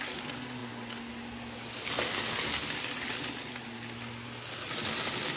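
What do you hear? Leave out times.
Shark vacuum running over carpet and sucking up a thick layer of small debris. A steady motor hum sits under a rushing, rattling clatter of pieces going up the nozzle.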